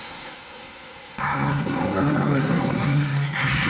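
Stick of chalk dragged in an arc across a blackboard, skipping and chattering so that it leaves a dotted line: a low, buzzing rattle that starts about one and a half seconds in and lasts about two and a half seconds.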